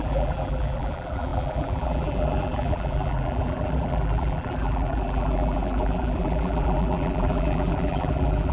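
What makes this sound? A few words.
bulldozer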